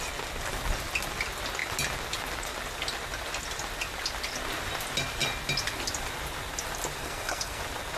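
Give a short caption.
Noodle-coated potato fingers deep-frying in hot oil: a steady sizzle with scattered small crackles and pops.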